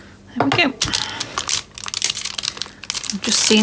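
Clear photopolymer stamps and their plastic carrier sheet being handled and pressed back into place, the thin plastic crinkling and clicking, busiest from about a second in.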